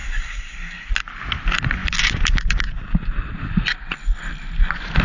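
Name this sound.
fishing reel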